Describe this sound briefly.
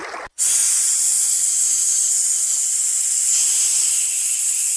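Bird calls.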